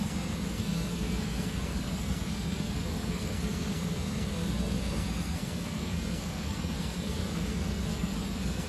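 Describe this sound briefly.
Interior of a CTA 5000-series rapid-transit car under way: a steady rumble of wheels on rail and running noise.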